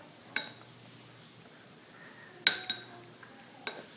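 A spoon clinking against a ceramic bowl as it scoops food, in about four short knocks: one about half a second in, two close together in the middle and one near the end.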